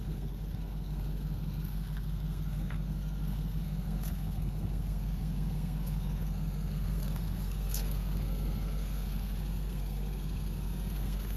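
Hummer H2's V8 engine idling steadily, a low, even rumble.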